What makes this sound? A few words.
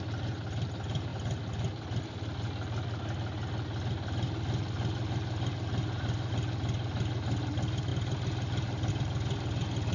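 tractor engine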